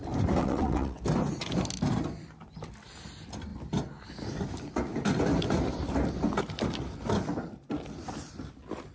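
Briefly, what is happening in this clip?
Heavy chain on a metal farm gate rattling and the gate clanking as it is unchained and opened, in irregular bursts of clatter and knocks.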